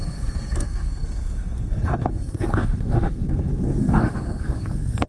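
Wind rumbling on the action camera's microphone, with a few short knocks and rustles in the middle. The sound drops out abruptly for a moment near the end.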